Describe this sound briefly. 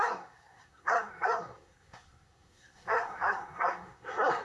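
Dog barking.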